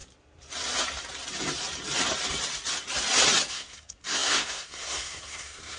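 Thin plastic packaging bag crinkling and rustling as it is pulled off a tumbler heat press, in two long stretches with a brief pause about three and a half seconds in.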